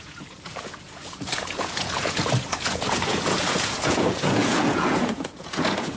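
Water splashing and sloshing around a small rowboat as it is hauled in to the bank, with knocks from the hull. The sound builds after about a second and a half.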